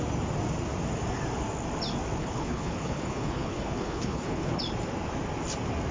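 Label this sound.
traffic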